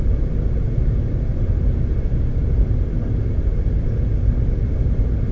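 Steady low rumble of room background noise, with no speech.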